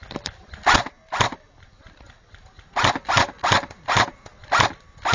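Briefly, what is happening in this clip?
Airsoft guns firing single shots in quick runs.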